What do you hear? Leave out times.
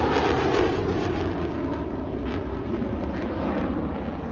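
Jet noise from three USAF Thunderbirds F-16 Fighting Falcons passing in formation. It is loud.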